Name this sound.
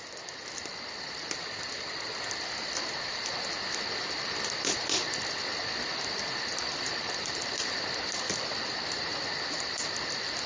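insects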